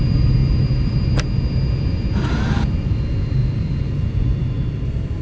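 Steady low drone of an airliner cabin in flight, with a sharp click about a second in and a short scraping burst about a second later.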